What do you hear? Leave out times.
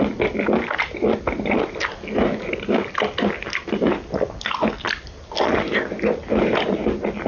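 Close-miked biting and chewing of roasted eggplant.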